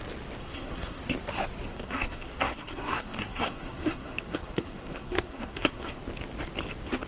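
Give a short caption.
Close-miked eating: biting and chewing a dense piece of brownie, with many small sharp crunchy clicks.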